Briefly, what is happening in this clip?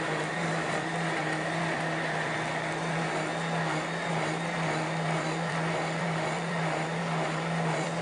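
OmniBlend high-speed blender running on a load of grapes and parsley, chopping it to a pulp for juice.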